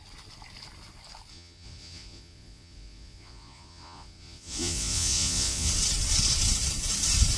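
Water poured into a steel blender jar of chopped beetroot and fruit: a loud, steady hissing splash that starts suddenly about four and a half seconds in, after a quieter stretch with a few faint ticks.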